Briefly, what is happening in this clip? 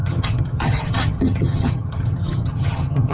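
Fingers rubbing and pressing a strip of tape down onto a sheet of paper.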